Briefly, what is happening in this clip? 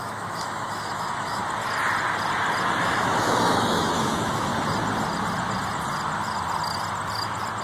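Outdoor ambience: insects chirping in a steady pulsing rhythm over a constant hiss of distant traffic.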